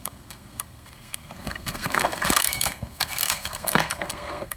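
Topcon IC-1 Auto SLR camera being handled and set: scattered small mechanical clicks and rattles from the body and its controls, busier from about two seconds in.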